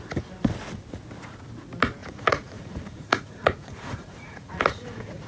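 Puzzle-piece-shaped silicone pop-it fidget toy having its bubbles pressed through: about six sharp, separate pops spaced unevenly over the last four seconds, with a few faint ticks before them.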